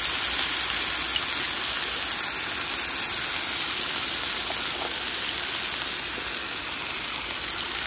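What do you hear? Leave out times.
Beef steaks and garlic sizzling in oil on a hot grill pan, a steady crackling hiss thick with small spattering pops.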